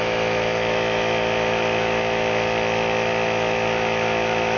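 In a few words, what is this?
motor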